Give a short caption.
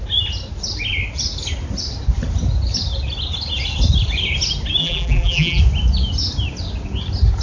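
Small birds chirping continuously in quick runs of short, high chirps, over a low rumble.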